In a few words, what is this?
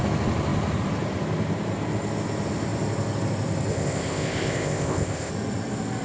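bus engine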